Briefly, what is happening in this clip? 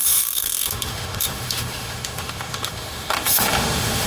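Socket ratchet clicking as the banjo bolt on a brake caliper is worked loose.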